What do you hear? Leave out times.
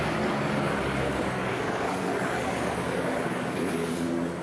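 Stationary Greater Anglia Class 755 bi-mode train with its diesel power-pack engines running.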